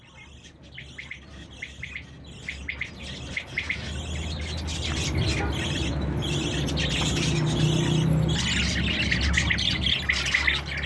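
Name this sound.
budgerigar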